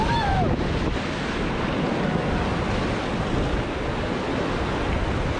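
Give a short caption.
White-water river rapids rushing loudly around an inflatable raft, mixed with wind buffeting the microphone.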